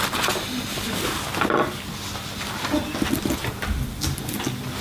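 Handling sounds of a fish dissection: one sharp knock of a tool about two seconds in, then faint ticks as a scalpel cuts into the fish's skull.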